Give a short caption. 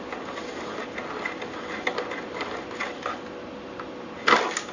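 Small screwdriver driving screws into the plastic cab of a 1/14 scale model truck to fix a light-bulb bracket: a run of faint clicks and ticks.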